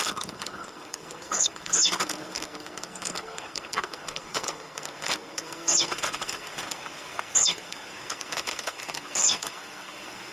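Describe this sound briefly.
Small birds chirping.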